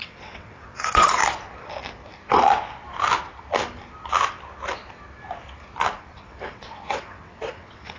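Close-miked mouth crunching into raw jengkol (dogfruit): two loud crunchy bites a little over a second apart, then steady chewing crunches about twice a second that gradually grow fainter.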